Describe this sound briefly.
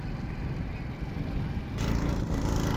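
Motorcycle engine running as it rides along a gravel dirt track.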